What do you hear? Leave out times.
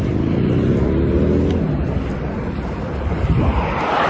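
Road traffic on a wide multi-lane road: a steady low rumble.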